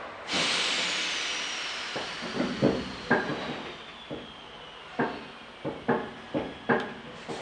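Sudden hiss of compressed air aboard the Ezh3 metro car, with a whistle that falls in pitch and fades over several seconds. It is followed by about ten irregular knocks and clunks.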